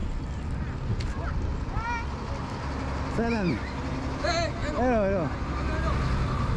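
Steady low rumble of street traffic, a truck's engine among it, heard from a moving trike, with short voices calling out a few times in the middle.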